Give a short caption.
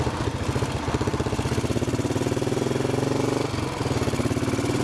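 Royal Enfield Bullet 500's single-cylinder four-stroke engine running under way at a steady road speed, with a rapid, even firing beat.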